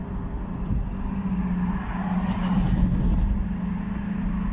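Car engine and road noise heard inside the cabin, a steady low drone that grows louder about two to three seconds in and then eases.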